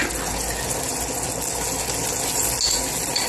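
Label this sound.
frying rice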